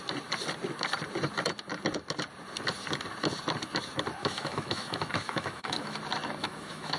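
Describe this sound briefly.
A ratcheting hand screwdriver clicking in quick runs as screws are backed out of a plastic door trim panel.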